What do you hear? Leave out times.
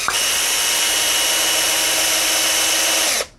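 Small handheld cordless drill boring a hole into a wooden rack.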